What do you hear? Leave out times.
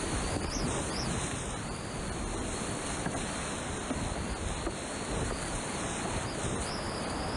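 Loud, steady rush of whitewater rapids churning around a kayak running through them.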